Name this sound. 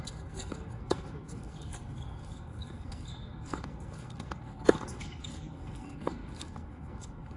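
tennis ball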